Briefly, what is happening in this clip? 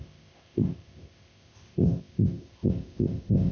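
Dry-erase marker writing on a whiteboard.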